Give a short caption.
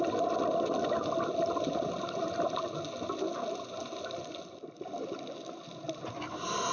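Scuba regulator breathing heard underwater.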